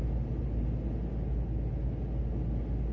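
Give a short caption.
Car driving at motorway speed: a steady low rumble of engine and tyre road noise.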